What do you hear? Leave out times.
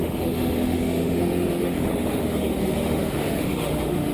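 Go-kart engine running hard on track, its pitch rising and falling as the throttle opens and closes through the corners.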